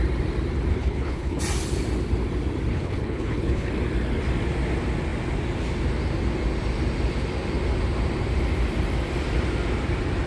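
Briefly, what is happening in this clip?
Busy city-street traffic at a crossroads: a steady low rumble of road vehicles.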